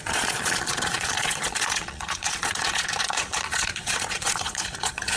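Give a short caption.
Handling noise from picking up and working a small metal N male coax connector in the hands.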